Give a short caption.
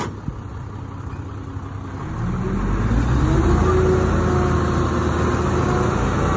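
Heavy diesel engine of earthmoving machinery working.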